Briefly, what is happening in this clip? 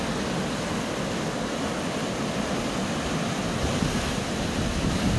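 Sea waves breaking and washing over rocks along a rocky shore: a steady rush of surf.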